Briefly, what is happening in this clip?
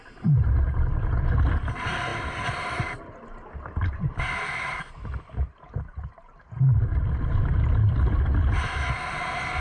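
Scuba diver breathing through an open-circuit regulator underwater.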